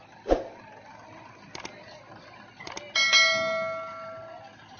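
A thump, then a few sharp clicks, then a loud metallic clang that rings on with several bell-like tones, fading over about a second and a half.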